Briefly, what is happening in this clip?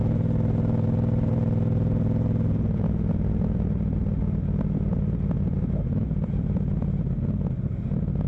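Triumph Scrambler 1200 XC's 1200 cc parallel-twin engine, heard from the rider's seat.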